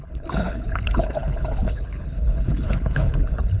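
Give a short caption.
Underwater sound from a chest-mounted action camera on a snorkeler: a steady low rumble of water moving against the housing, with gurgling, scattered clicks and a faint steady hum underneath.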